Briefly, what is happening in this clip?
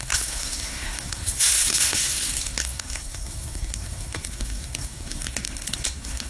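Wood campfire crackling and popping with a steady run of sharp snaps, broken by a few short spells of hissing.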